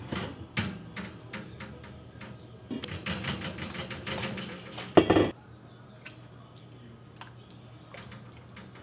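Heavy Crofton enameled cast iron braiser and its lid clattering against metal as the lid is lifted off in the open oven, with one loud clank about five seconds in. After that, a few light clicks of a spoon against the pot.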